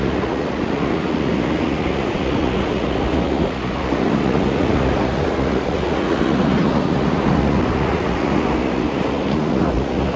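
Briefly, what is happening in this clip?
Ocean surf washing onto the beach, mixed with wind noise on the microphone: a steady rush with no separate events.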